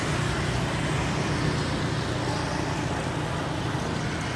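Steady street traffic noise: a continuous low hum of passing vehicles with no distinct single event.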